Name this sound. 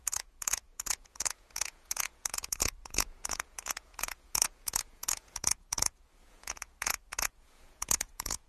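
makeup container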